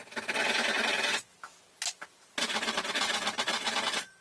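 Fine-toothed hand saw cutting through wooden dowels in a birch plywood frame, a dense rasping of saw strokes. The sawing stops about one and a half seconds in, a short click follows, and a second run of sawing goes on until near the end.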